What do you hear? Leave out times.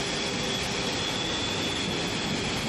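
Steady machine noise from the stadium roof-washing work: a low rumble under a constant high whine, with scattered small knocks.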